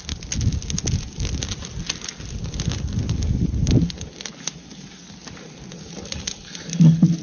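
Dry twigs and kindling crackling and snapping as a small campfire catches, many small sharp pops throughout. A low rumble runs under the first four seconds, and a low steady tone comes in about seven seconds in.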